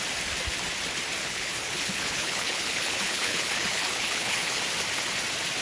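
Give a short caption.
A waterfall rushing: a steady, even hiss of falling water.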